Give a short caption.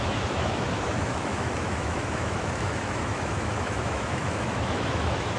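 Pecos River running over rocks: a steady rushing of shallow water that grows slightly louder, with a few faint knocks.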